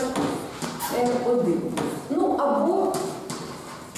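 A woman speaking quietly in a large room, with several short taps of chalk on a blackboard as she writes.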